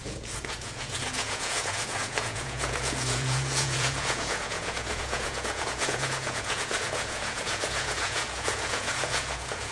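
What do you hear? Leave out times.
Shaving brush working thick lather over a bearded face: a steady rubbing of bristles through the foam.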